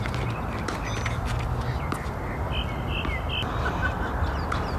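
Tennis rally on a hard court: a few sharp knocks of the ball off racket strings and court, about a second apart near the start and again near the end. A few short high squeaks come in the middle, over a steady low rumble.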